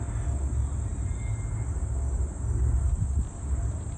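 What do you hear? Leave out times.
Insects, crickets by the sound, trilling in a steady high-pitched pulsing chorus, with a low rumble underneath.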